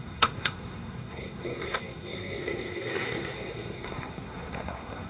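Stainless-steel kettle handled on a portable gas stove, with two sharp metal clinks about half a second in and another a second later, then hot water poured from it into a metal camping cup near the end.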